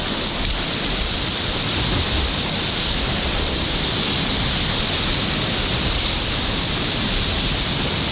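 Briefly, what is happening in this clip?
Whitewater rapids heard from inside a kayak at water level: a loud, steady rush of churning water.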